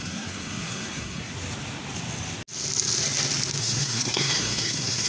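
Steady market background with a low rumble, then after a sudden cut about two and a half seconds in, a louder hiss of greens sizzling in hot oil in a wok as they are stirred with a metal spoon.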